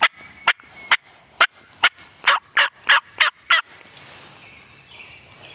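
A series of about eleven loud turkey yelps, sharp raspy notes about two to three a second, the later ones drawn out longer, stopping about three and a half seconds in.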